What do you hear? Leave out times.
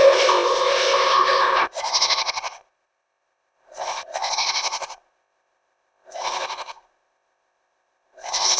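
A run of animal calls.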